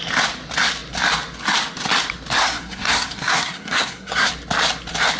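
Hand-twisted salt grinder crushing salt crystals over fish fillets, a steady run of gritty crunching strokes about three a second.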